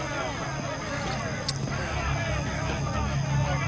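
Indistinct chatter of several voices talking at once over a low rumble, with a steady high-pitched whine and one sharp click about one and a half seconds in.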